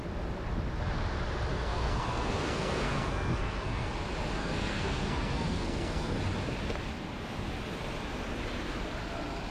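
Steady wind rumble on the microphone of a moving bicycle, under the hiss of wet road and passing traffic in the rain.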